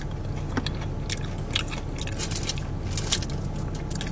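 Close-miked chewing of crunchy tater tots: irregular crisp crunches, several a second.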